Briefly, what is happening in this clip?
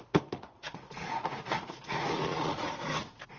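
Cardboard boxes being opened by hand: a knife scraping through packing tape, flaps and contents rustling and scraping, with many sharp knocks as things are handled on the desk.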